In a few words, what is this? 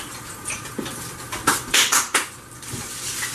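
wire rack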